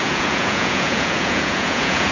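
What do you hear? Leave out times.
Heavy typhoon rain pouring steadily, a dense hiss of water on roofs and ground.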